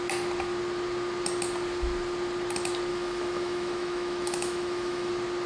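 A few sharp clicks at a computer, several in quick pairs, spaced about a second or more apart, over a steady electrical hum. A single dull thump comes about one and a half seconds in.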